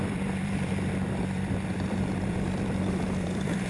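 RC airplane's motor and propeller running at steady throttle, heard from a camera mounted on the plane: a loud, even drone that holds one pitch.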